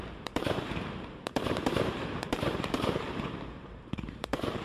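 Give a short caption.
A Brothers 'Vega' 48-shot 500 g consumer fireworks cake firing: a fast run of tube shots and bursts in volleys with brief lulls between them.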